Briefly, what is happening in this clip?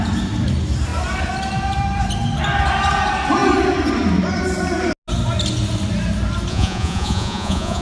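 Basketball game sound: a ball bouncing on a hardwood court, with voices calling out and almost no crowd noise.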